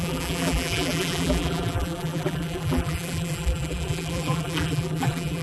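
A large knife slicing raw tuna on a wooden chopping block, with a few sharp taps of the blade on the block near the end, over a steady low engine hum.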